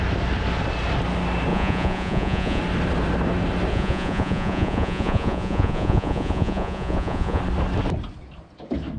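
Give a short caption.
Small boat's outboard motor running at cruising speed, a steady drone with wind buffeting the microphone and water rushing past the hull.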